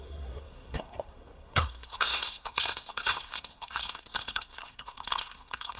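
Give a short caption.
Tea being brewed in a glass tea maker with an infuser.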